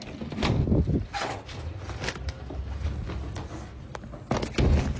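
A front door being opened, handled and pushed shut, with knocks and rattles throughout and a heavy thump of it closing near the end.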